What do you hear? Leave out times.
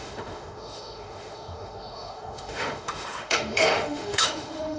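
Spatula scraping and clicking on a flat tawa griddle while stirring walnut pieces as they dry-roast.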